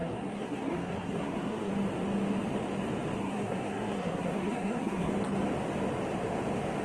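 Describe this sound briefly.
E5-series Hayabusa Shinkansen pulling out of the station and gathering speed.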